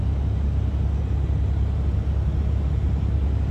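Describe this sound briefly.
Helicopter cabin noise in flight: a loud, steady deep drone from the rotor and engine, with a few faint steady whining tones over it.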